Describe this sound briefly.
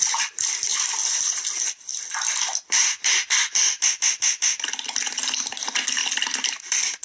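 Hands mashing and stirring wet food in a glass bowl: sloshing and clinking in irregular bursts.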